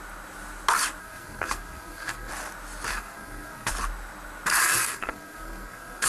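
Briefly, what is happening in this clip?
A cat pawing and pushing a small cardboard box about on a wooden tabletop.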